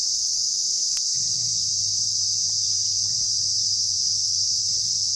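Steady, high-pitched chorus of insects: a continuous shrill drone with no break.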